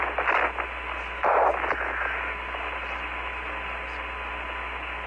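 Hiss of the Apollo 15 air-to-ground radio voice loop, cut off above the voice band, with a faint steady tone under it. Two short loud crackles of static come about half a second and a second in, then the hiss runs on evenly.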